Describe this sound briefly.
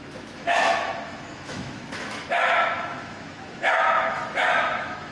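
Dog barking in a shelter kennel block.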